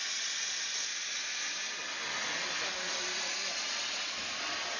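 Loud, steady hiss of steam from the open cylinder drain cocks of Southern Railway Q class 0-6-0 steam locomotive No. 30541 as it moves off.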